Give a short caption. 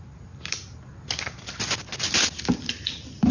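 A cardboard shipping box being cut open with a folding utility knife and unpacked: packing tape tearing, cardboard flaps and plastic wrap crinkling, with many sharp clicks and knocks of handling.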